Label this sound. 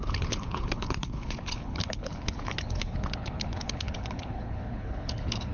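fish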